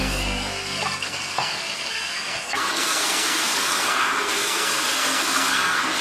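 Water running from a bathroom faucet into a ceramic basin and splashing over hands as the sink is rinsed, the rush getting louder about two and a half seconds in. A few light knocks before the water runs full.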